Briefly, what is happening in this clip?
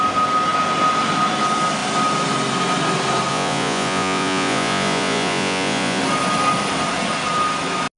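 Road-rail Unimog's diesel engine running as it drives along the track, with a steady high-pitched tone sounding over it for most of the pass.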